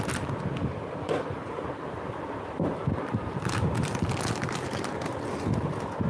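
Handling noise: a plastic jewellery packet crinkling, with a sharp click about a second in and a duller knock near three seconds as a cardboard jewellery box is closed.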